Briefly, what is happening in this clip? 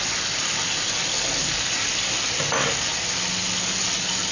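Tuna steaks sizzling steadily in a frying pan.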